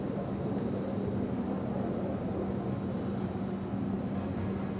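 Pen-style rotary tattoo machine running with a steady, even hum as the needle stipples dots and small figure-eight strokes into practice skin.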